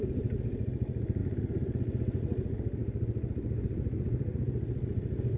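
Motorcycle engine idling steadily.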